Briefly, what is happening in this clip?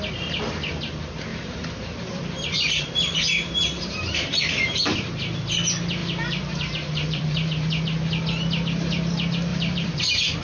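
Hands patting and slapping a ball of roti dough between the palms in quick runs of soft slaps, with small birds chirping.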